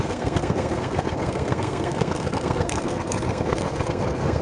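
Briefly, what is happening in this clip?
Steady mechanical running noise, like a small engine or motor, with a few sharp clicks along the way.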